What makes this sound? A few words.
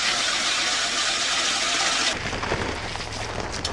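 ice auger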